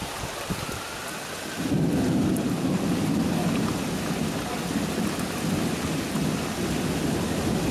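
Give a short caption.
Thunder rumbling over steady rain.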